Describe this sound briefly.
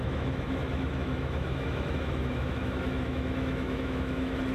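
Self-propelled John Deere forage harvester chopping maize, with the tractors pulling silage trailers running alongside it: a loud, steady machinery drone with a steady hum.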